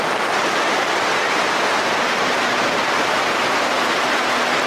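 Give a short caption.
Small waves washing in over shallow water on a sandy beach: a steady rush of surf.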